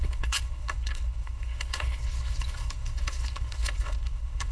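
Scattered light clicks and taps of a Phillips screwdriver working the small screws out of a laptop's plastic bottom cover, the sharpest click about 1.5 seconds in, over a steady low hum.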